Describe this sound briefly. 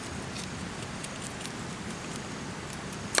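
A large hand-crafted knife chopping and shaving green wood and bamboo: a few single sharp strikes.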